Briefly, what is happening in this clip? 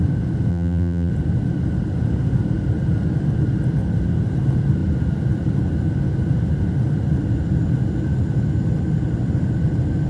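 Boeing 747 cabin noise during the climb after takeoff, heard from a window seat over the wing: a steady deep rumble of the engines and rushing air, with a thin steady high whine running through it.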